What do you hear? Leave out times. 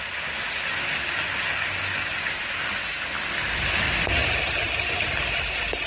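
Outdoor background noise.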